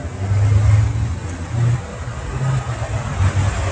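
Low, steady rumble of a vehicle engine, swelling a little about half a second to a second in.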